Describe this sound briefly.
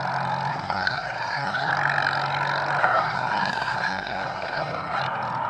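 Supermarine Spitfire PR.XI's Rolls-Royce Merlin V12 engine running at low taxiing power, a steady propeller-driven drone.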